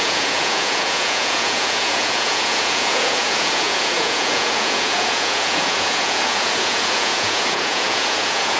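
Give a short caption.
A steady, loud hiss.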